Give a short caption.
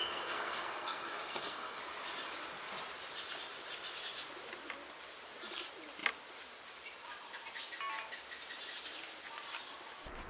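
A knife and cleaver cutting up a whole raw chicken on a wooden chopping board: scattered knocks and cuts.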